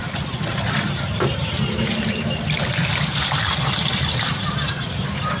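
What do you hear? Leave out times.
Water poured from a large plastic water gallon splashing into a metal bowl of greens as they are rinsed, over a steady low rumble.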